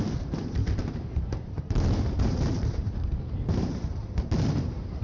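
Aerial fireworks shells bursting in quick succession: loud booms with sharp crackles between them. The heaviest bangs come near the start, about two seconds in and about four and a half seconds in.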